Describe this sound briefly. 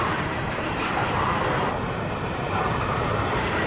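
Freight train rolling past: a steady, even noise of railcar wheels running on the rails.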